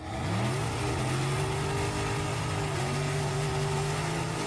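Drag race car engine revving up within the first second and held at high revs, with the rear tyre spinning in a burnout.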